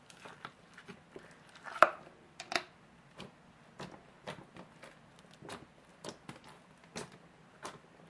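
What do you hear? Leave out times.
Floam slime, a glossy slime packed with small foam beads, being poked, squeezed and pressed by hand, giving irregular crackles and pops.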